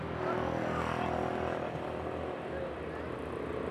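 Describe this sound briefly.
A steady motor-engine hum with a low, even pitch.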